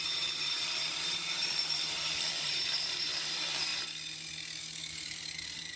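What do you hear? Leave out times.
4.5-inch angle grinder with a diamond turbo wheel grinding thinset mortar off a concrete floor, a loud steady high-pitched whine.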